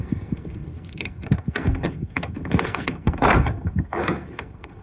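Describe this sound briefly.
A white plastic window being worked by its handle: a run of clicks and knocks from the handle and the sash moving in the frame.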